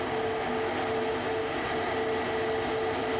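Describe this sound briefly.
Steady jet-engine noise at the airport with a constant droning whine; it holds level without building or fading.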